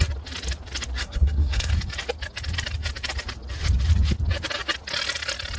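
A flat shovel blade scraping and shaving hard-packed snow in quick, irregular strokes, over a steady low rumble.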